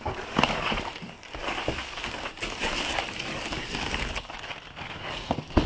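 Plastic bubble wrap crinkling and rustling as a boxed item is pulled out of a cardboard shipping box, with scattered crackles and knocks. About five and a half seconds in, a dull thud as the cardboard box is set down on a wooden table.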